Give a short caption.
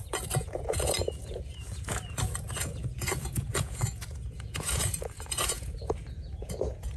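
Small hard stones clicking and clinking against one another in irregular taps as rough mined gem material is handled and picked through.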